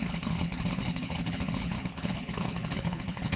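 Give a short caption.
Turbocharged drag-racing Mustang's engine idling loudly and steadily.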